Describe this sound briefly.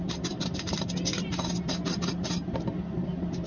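A stainless-steel mesh colander of boiled rice being shaken and handled: a rapid run of sharp metallic clicks.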